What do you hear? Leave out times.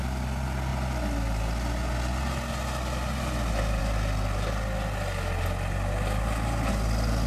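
Case backhoe loader's diesel engine running steadily under load as the front bucket pushes and levels loose soil, its pitch shifting slightly as the throttle changes.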